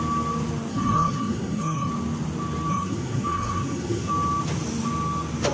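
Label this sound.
reversing alarm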